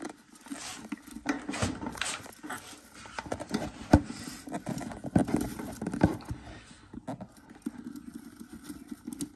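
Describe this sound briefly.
Budgerigar moving about in a wooden nest box, her claws tapping and scraping on the wooden floor amid feather rustling.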